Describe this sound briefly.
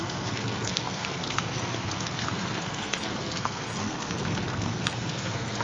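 Steady rain: a constant hiss peppered with many small drop ticks.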